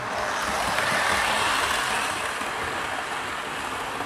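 A model train running on the layout's track: the whir of its motor and the rumble of its wheels on the rails grow louder for a second or two, then fade again as it passes.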